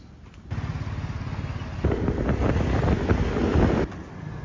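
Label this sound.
street traffic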